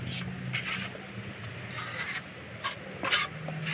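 Plastering trowel spreading the first coat of wet stucco onto a wall: a quick series of short scraping strokes, roughly two a second, over a low steady hum.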